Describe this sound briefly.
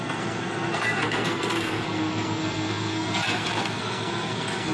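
Case 851EX backhoe loader's diesel engine running steadily under load, its note shifting as the hydraulics work the digging arm. Scattered clunks and scrapes come from the bucket biting into stony soil.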